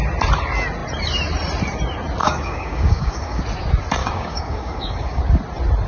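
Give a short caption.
Tennis rally.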